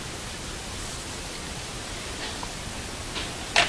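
Steady hiss of recording background noise, with one brief sharp sound near the end.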